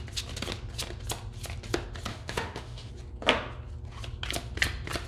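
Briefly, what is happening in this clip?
A deck of tarot cards being shuffled by hand.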